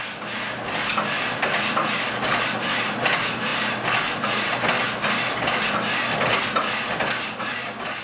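Belt-driven die filer running, its reciprocating file working up and down with a steady rhythm of rasping strokes.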